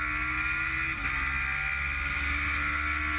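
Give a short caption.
Onboard sound of an open-cockpit car's engine on a circuit lap, with steady wind rush over the microphone.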